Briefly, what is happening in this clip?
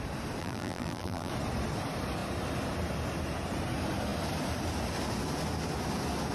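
Ocean surf breaking against rocky cliffs below, a steady rushing of waves.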